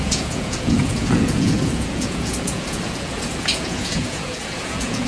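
Steady rain falling, with scattered sharp ticks of single drops, and a low rumble of thunder about a second in.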